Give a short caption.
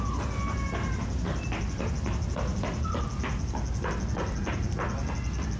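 Insects chirping steadily in a high, fast-pulsing trill, with scattered light clicks and taps throughout and a few brief high chirps.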